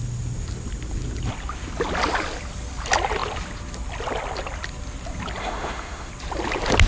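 Shallow creek water swishing and lapping around a wading angler, with a few faint soft splashes. About six and a half seconds in comes one sharp knock.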